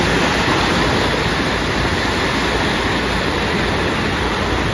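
Small Adriatic waves breaking and washing onto the shore, an unbroken rush of surf.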